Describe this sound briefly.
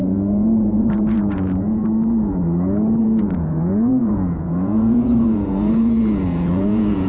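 Ski-Doo Summit X snowmobile's turbocharged two-stroke engine running under load, its pitch rising and falling over and over as the throttle is worked.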